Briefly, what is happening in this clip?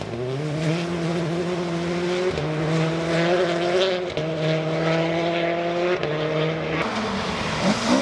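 Rally cars driven flat out on a gravel stage, one after another: engines rev hard and climb through the gears with repeated drops in pitch at each shift.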